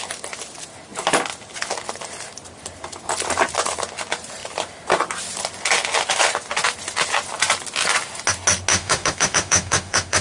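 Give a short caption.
Large block of dry chalk being crumbled and broken by a gloved hand: crackling, crunching runs of quick sharp clicks, with single pieces snapping off in between.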